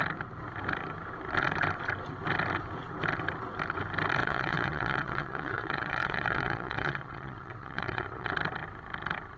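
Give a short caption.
Miniature railway locomotive running on 7¼ inch gauge track, its wheels rumbling and clattering unevenly over the rails.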